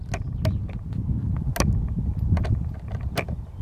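Low wind rumble on the microphone, with scattered sharp clicks and ticks from handling of the rifle and its scope-mounted camera.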